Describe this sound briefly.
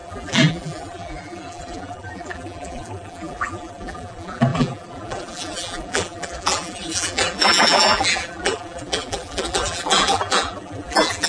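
A metal spoon clinking and scraping against a ceramic bowl while stirring tomato paste and water into a sauce, with a few louder clatters along the way.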